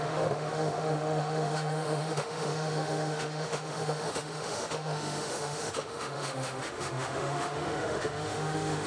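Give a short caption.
Diesel engine of a pulling tractor running hard under full load while it drags a weight-transfer sled down the track: a steady, deep engine note with a thin high whine rising and falling above it.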